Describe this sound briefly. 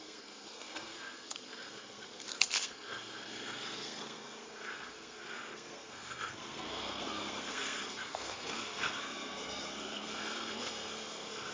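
Motorcycle engine running at low speed on a rough dirt trail, its pitch rising and falling with the throttle. Irregular knocks and rattles from the bike run through it.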